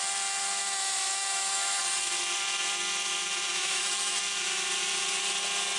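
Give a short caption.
DJI Mavic Mini quadcopter's propellers whining steadily as it flies overhead, growing gradually louder as it comes down.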